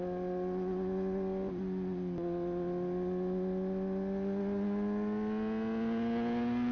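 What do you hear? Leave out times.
Yamaha YZF-R6's inline-four engine with an SC-Project aftermarket exhaust, heard from the rider's seat under way.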